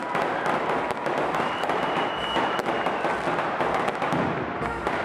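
Fireworks bursting overhead in a continuous dense crackle of many rapid small pops. About two seconds in, a thin steady whistle sounds through it for a second or so.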